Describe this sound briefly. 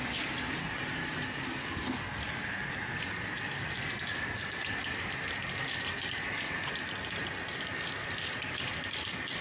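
Garden hose running, water spraying and splashing onto a dog's wet coat and the concrete underfoot during a bath, steady throughout.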